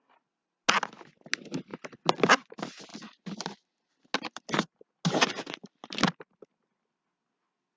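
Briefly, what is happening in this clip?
Handling noise from a camera being picked up and turned around: two light clicks.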